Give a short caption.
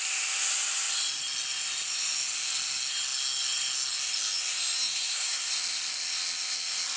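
Electric angle grinder with an abrasive disc grinding rust off a steel knife blade.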